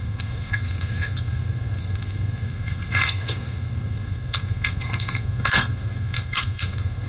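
Sparse light clicks and taps of small metal parts as the wires are hooked under the terminal screws of a brass lamp socket's interior and a screwdriver works a screw, with the sharpest clicks clustered about five to six and a half seconds in, over a faint low hum.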